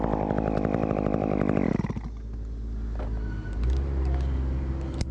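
Chainsaw running steadily, then winding down about two seconds in. A lower steady hum follows, with a sharp click near the end.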